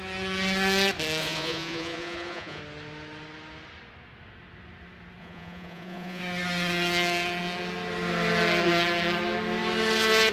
Brands Hatch GP Circuit, West Kingsdown, Longfield, UK - british superbikes 2007 ... 125 practice ...
british superbikes ... 125 practice ... one point stereo mic to minidisk ... time approx ...
7 April 2007, 11:45